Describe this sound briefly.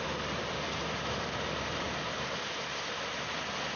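Claas Lexion 750 combine running in the field, harvesting and unloading corn on the go: a loud, steady mix of diesel engine and threshing machinery.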